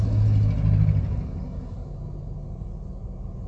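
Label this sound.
rumble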